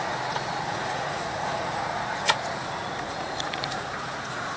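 Steady low background noise with no voices, broken by one short sharp click about two and a half seconds in.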